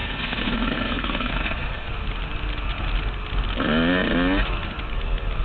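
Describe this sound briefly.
2000 Yamaha YZ125's two-stroke single-cylinder engine running as the bike is ridden.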